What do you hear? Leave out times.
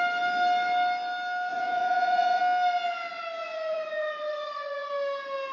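Federal Signal 2001-130 electromechanical rotating siren winding up fast to a steady tone.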